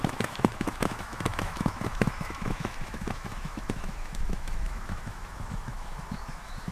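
Hoofbeats of a pony cantering on grass turf: a quick, uneven run of dull thuds that grows fainter toward the end as the pony moves away.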